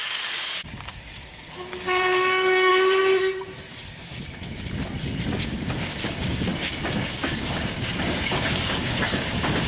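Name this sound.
steam locomotive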